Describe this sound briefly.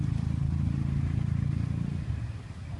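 A vehicle's engine rumbling low and steadily.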